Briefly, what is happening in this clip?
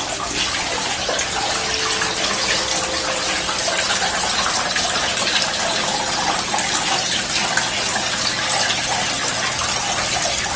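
Water trickling and splashing down the tiers of an indoor rock cascade fountain.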